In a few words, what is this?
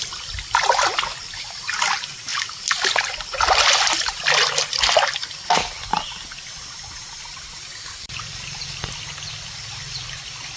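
water splashing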